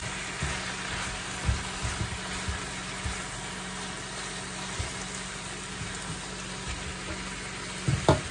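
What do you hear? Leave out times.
Water pouring into a hot stainless steel pan of browned chicken drumsticks, with a steady hiss and sizzle.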